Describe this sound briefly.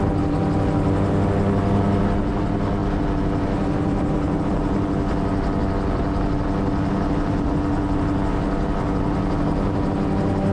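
MTOsport gyrocopter in level cruise: its engine and propeller run at a steady drone that holds one even pitch throughout.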